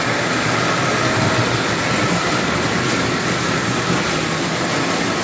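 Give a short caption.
Märklin H0 model trains running: a steady whirring of small electric locomotive motors and wheels on the track, with a faint hum that shifts in pitch now and then.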